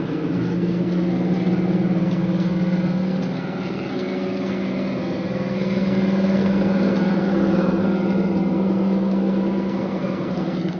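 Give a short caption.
DCC sound decoder in an OO-gauge Deltic model playing Napier Deltic diesel engine sound through a small enclosed speaker. The engine drone runs steadily and its note shifts a couple of times.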